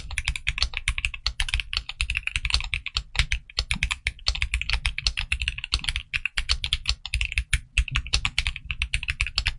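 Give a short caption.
Fast, continuous typing on a TG67 v3 mechanical keyboard fitted with Gateron Milky Yellow Pro linear switches and Cherry-profile dye-sub PBT keycaps.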